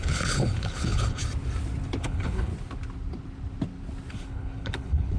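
Handling noise inside a parked car: scattered clicks and knocks as the camera is moved and repositioned, over a low steady rumble.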